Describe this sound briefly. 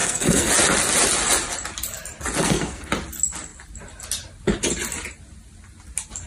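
A fabric cat tunnel rustling.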